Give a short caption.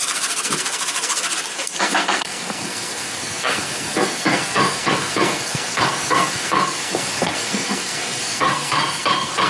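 Hand saw cutting through a pine board in a steady, fast rasp.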